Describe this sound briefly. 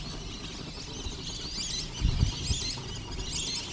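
Small birds chirping and twittering in the background over a low rumble, with a few dull knocks.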